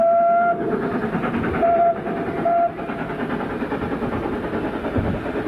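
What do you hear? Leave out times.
Steam locomotive whistle, a steady pitched tone blown repeatedly.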